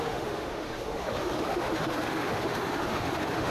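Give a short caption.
Volkswagen Tiguan driving slowly along a wet, muddy forest track: a steady watery rush of tyres through mud and puddles, with a low engine hum that comes and goes.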